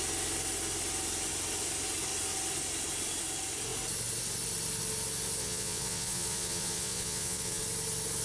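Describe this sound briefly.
Homemade band sawmill cutting through a dead spruce log: the engine runs steadily under load while the band blade hisses through the wood.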